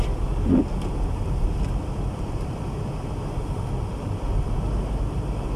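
Steady low drone inside a car cabin while driving on a snow-covered road, engine and tyre rumble mixed with wind noise. One brief higher sound comes about half a second in.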